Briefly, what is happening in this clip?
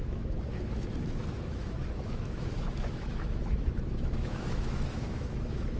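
Wind buffeting the microphone: a steady, low rumble.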